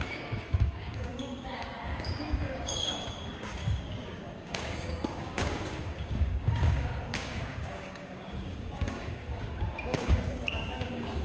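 Badminton play in a large gym: sharp cracks of rackets striking shuttlecocks and short high squeaks of sneakers on the hardwood floor, over footfalls, with the hall echoing. Voices chatter throughout.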